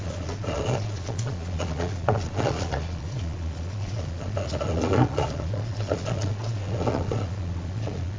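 Gloved hands handling wires and small parts inside a centrifuge's housing: faint rustling, scraping and small clicks in scattered bursts, over a steady low hum.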